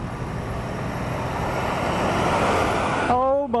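Articulated lorry coming up from behind and overtaking close by, its engine and tyre noise growing steadily louder over about three seconds.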